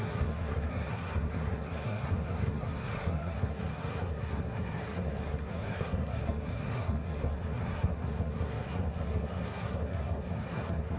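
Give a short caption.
Steady low rumble of a crowded exhibition hall's background din.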